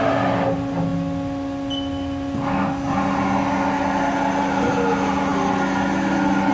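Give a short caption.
Haas VF-2YT vertical machining center moving its table on the axis servo motors and ball screws: a machine whine that rises and falls in pitch as each move speeds up and slows down, over a steady hum.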